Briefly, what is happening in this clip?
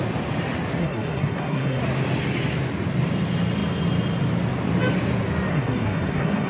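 Steady road traffic noise.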